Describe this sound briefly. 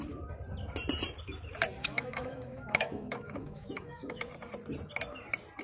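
Steel spanners clicking and clinking against the nuts and fittings of a diesel engine's fuel injection pump as they are worked loose and tightened, in irregular sharp taps.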